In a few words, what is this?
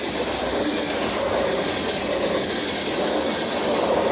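train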